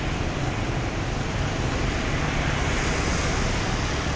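Steady wind noise rushing over the microphone while riding a motorbike through city traffic, over a low rumble of engines and tyres.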